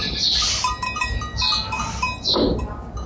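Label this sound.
bird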